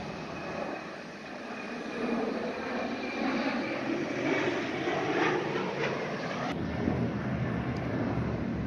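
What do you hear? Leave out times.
Jet airliner's engines at takeoff thrust as it climbs out.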